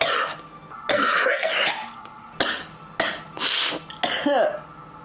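A man coughing in a fit of about six harsh coughs, some short and some drawn out, over about five seconds: he is ill.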